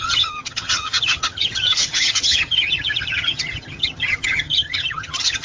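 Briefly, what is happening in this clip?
A flock of budgerigars chattering and warbling without a break, thick with quick chirps and squawks.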